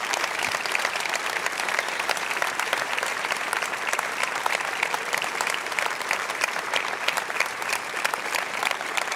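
A large audience applauding steadily, many hands clapping at once in a dense, even patter.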